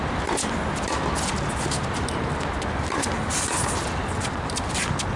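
A tennis ball struck by rackets and bouncing on a hard court during a rally: about five sharp pops, some in pairs about half a second apart.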